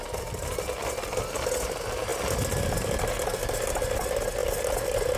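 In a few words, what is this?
hand mixer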